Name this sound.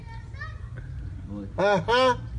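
toy horn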